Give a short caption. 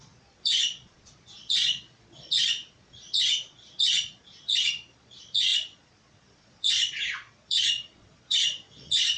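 Caged budgerigars chirping: a steady run of short, sharp high chirps, often in quick pairs or threes.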